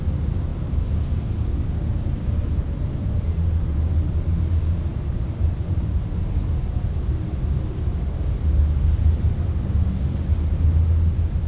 inner yard window, Piazza Cornelia Romana, Trieste, Italy - saturday night
door squeak somewhere deep inside of the house
7 September 2013, 22:34